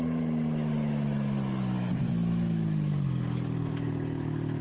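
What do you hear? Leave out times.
Can-Am Maverick X3's turbocharged Rotax three-cylinder engine breathing through an Evolution Powersports full exhaust, driven at low speed. The engine note rises and falls a few times, dips again later.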